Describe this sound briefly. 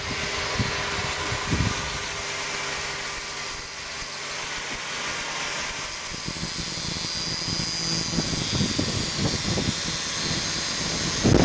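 Corded angle grinder with a thin cutting disc starting up and cutting through a thick steel chain, a steady motor whine under loud grinding noise from the disc in the metal.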